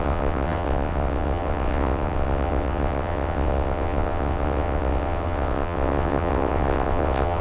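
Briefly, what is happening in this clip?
Heavy truck running, a steady drone of engine and road noise.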